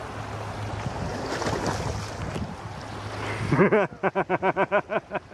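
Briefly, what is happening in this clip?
Wind buffeting the microphone over a low steady hum.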